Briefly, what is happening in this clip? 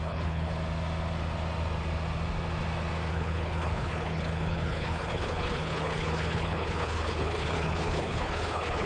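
1982 John Deere 4040's 5.9-litre six-cylinder diesel engine running under load as it pulls a four-furrow reversible plough through stubble, a steady low drone.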